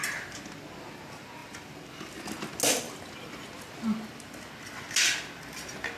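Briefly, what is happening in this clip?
Stainless steel plates handled by hand while eating: scattered light clinks and scrapes.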